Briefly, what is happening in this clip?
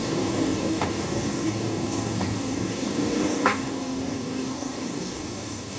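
Flat steel spatulas chopping and clacking against a large steel griddle (tawa) as minced mutton organ meats fry in butter and oil.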